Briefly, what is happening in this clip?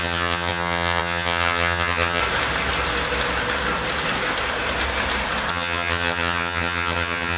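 Model trains running on a home layout's track: a steady whir of the locomotive motor and the rattle of wheels over the rails, unchanging throughout.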